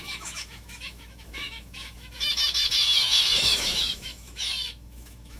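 A flock of zebra finches calling in an aviary: many short, nasal, repeated calls overlapping, swelling into a dense, louder chorus from about two and a half to four seconds in.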